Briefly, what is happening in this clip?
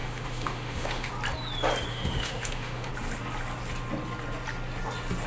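Hands kneading sliced pork in a wet marinade in a stainless steel bowl: faint wet squelches and small scattered clicks over a steady low hum.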